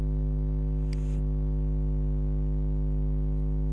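Steady electrical mains hum: a low buzz with a stack of even overtones, and a faint hiss over it. A brief soft noise comes about a second in.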